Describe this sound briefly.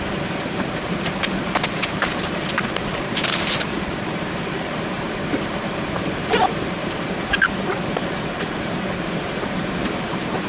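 Food-prep clatter: chopsticks scraping and tapping in a stainless steel mixing bowl, with scattered clicks and knocks of utensils and a knife on a plastic cutting board, over a steady background hiss.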